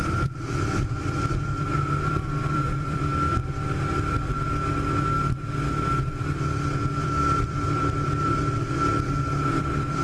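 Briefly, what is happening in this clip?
Scarab speedboat's engine running steadily at cruising speed: a constant low drone with a steady high whine over it.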